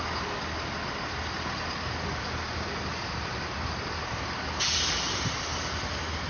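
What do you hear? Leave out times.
Diesel trains idling with a steady low rumble.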